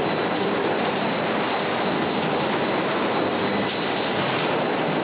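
Steady machinery din of a car-body assembly line, with a thin high whine held at one pitch and a few faint clicks and knocks.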